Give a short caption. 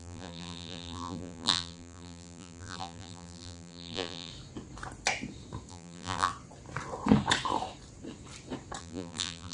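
A man chewing and biting mouthfuls of rice and side dishes eaten by hand, picked up close, with irregular crisp crunches and small wet mouth clicks. Faint throughout.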